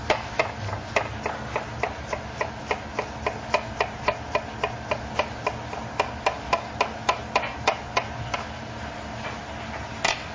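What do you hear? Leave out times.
Chef's knife finely dicing cucumber on a cutting board.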